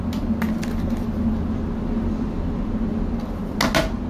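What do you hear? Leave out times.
Small metal clothespin springs clicking lightly as they are handled and fitted together by hand.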